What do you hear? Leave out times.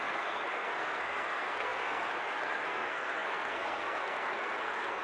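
An audience in a hall applauding, a dense, steady round of clapping at the close of a lecture.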